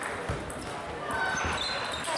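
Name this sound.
table tennis ball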